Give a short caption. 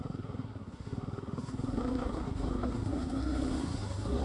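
Honda CRF250F's single-cylinder four-stroke engine running as the bike is ridden.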